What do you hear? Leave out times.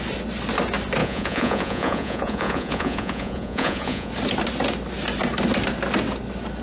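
Gloved hands wiping a plastic printer casing with a cloth: soft rubbing and rustling broken by many irregular small clicks and taps on the plastic, with a few louder knocks.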